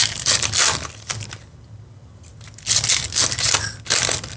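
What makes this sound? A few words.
card pack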